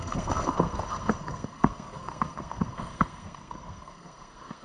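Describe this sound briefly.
Bicycle rattling and clicking as it rolls over an uneven surface, in irregular knocks.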